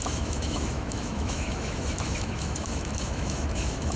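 Fly line being stripped in fast, hand over hand, with the rod tucked under the arm: a quick, irregular string of short soft swishes and ticks as the line runs through the fingers and rod guides, over a low steady rumble.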